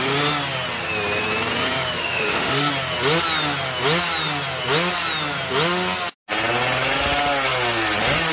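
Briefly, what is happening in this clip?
Two-stroke road-race underbone motorcycle engines (116cc Suzuki FIZ R builds) revved repeatedly, the pitch rising and falling with each throttle blip. It starts as quick short blips.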